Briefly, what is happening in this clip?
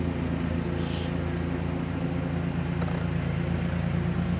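Steady low engine hum of a motor vehicle running, its pitch drifting slightly, with three brief high chirps spaced through it.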